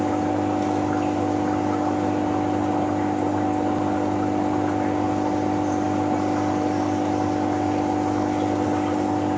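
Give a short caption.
Aquarium pumps running in a fish room: a steady hum with a few fixed pitches, under a soft hiss of moving water.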